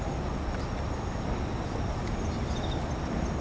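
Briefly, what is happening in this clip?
Night insects chirping steadily in several high, unbroken tones over a low, steady rumble.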